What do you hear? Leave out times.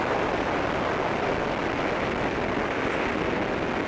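Steady rush of wind and engine noise at the open door of a small high-wing plane in flight, blowing across the camcorder microphone.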